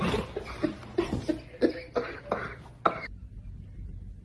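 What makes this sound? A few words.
cat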